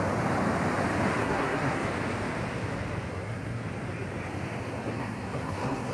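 Surf breaking and washing up a sandy beach: a steady rushing wash that swells to its loudest about a second in, then eases off.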